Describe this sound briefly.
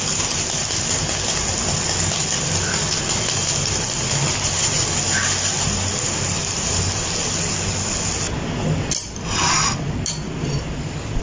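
Spinach omelette sizzling steadily in a non-stick frying pan.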